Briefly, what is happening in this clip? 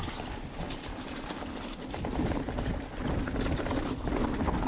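Mountain bike riding down a rough dirt trail: continuous rolling and rattling of tyres, chain and frame over the ground, with many small knocks.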